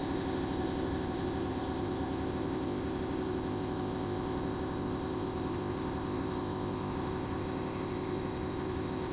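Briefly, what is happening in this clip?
Electric high-pressure inflation pump running steadily while it inflates an inflatable boat's tube through its hose.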